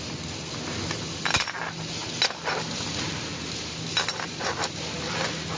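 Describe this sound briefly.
Small square steel plates clinking and scraping as they are laid out by hand on a steel workbench: scattered sharp metal clinks over a steady low hum.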